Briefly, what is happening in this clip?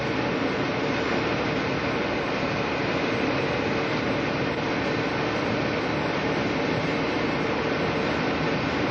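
Steady drone of a tugboat's engine while towing, mixed with wind and sea noise.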